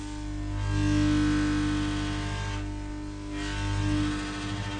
A strange machine recorded at different positions in beerserk brewery
bassy, beerserk, brewery, industrial, machine, roar